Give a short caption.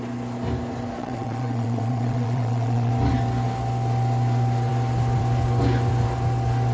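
Biro AFMG 52 mixer-grinder running, its mixing paddles turning in the hopper: a steady electric-motor hum.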